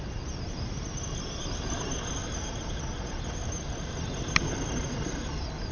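Radio-controlled scale rock crawler's electric motor and gear drive whining faintly under load as it climbs a steep dirt slope, the high whine wavering with the load. A single sharp click about four and a half seconds in.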